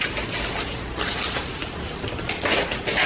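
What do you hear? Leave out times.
Paper pages of a chunky handmade junk journal being turned and handled, with soft, scattered rustles and light taps of paper and lace.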